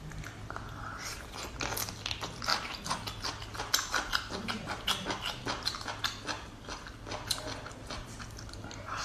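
Close-up eating sounds of chili-dressed seaweed: wet chewing and biting, made of many quick, sharp clicks and crunches, mixed with hands tearing and pulling at the slippery seaweed sheet.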